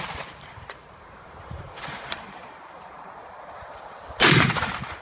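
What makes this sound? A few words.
shotgun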